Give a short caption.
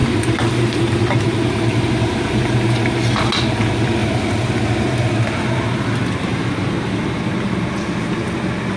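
Chicken pieces deep-frying in a pan of hot oil: a steady sizzle and bubbling with a low hum underneath, and a few sharp clicks of the metal spatula against the pan.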